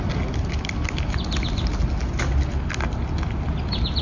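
Chipmunk gnawing and handling a peanut in the shell: scattered small clicks and crackles, with a quick run of ticks a little over a second in and another at the end.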